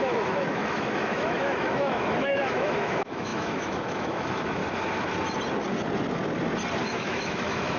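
Tractor's diesel engine running as it drives along a road, heard from on board, with people talking over it. The sound drops out for an instant about a third of the way in.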